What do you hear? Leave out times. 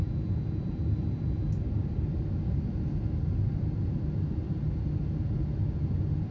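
Steady cabin drone of a Boeing 777-200ER on its descent to land, heard beside the wing: engine and airflow noise, low and even.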